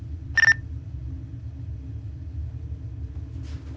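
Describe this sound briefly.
A steady low rumble.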